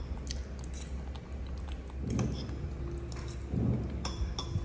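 Close, wet chewing and mouth smacking of a baby macaque eating soft food, with light clicks of metal spoons in the bowls.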